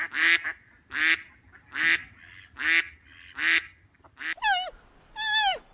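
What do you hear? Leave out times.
Greylag geese honking.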